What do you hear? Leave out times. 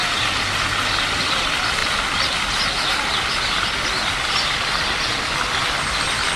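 Steady outdoor wash of noise with splashing from a shallow fountain's small water jets.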